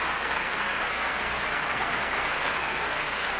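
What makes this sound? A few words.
audience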